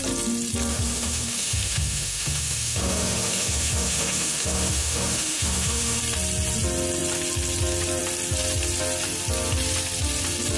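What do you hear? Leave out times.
Fish frying in hot oil in an open pan: a continuous sizzle, with a spatula now and then scraping and turning the pieces.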